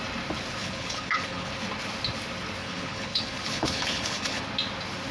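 Gloved hands working minced-beef kabab mixture in a steel bowl and pressing it into a small plastic lid: scattered light clicks and taps against the bowl and lid, about one a second, over a steady low hiss.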